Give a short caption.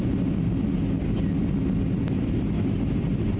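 Steady low roar inside the cabin of a Boeing 737-800 in flight: its CFM56 turbofan engines and the rush of air past the fuselage, heard from a seat by the wing during the descent to land.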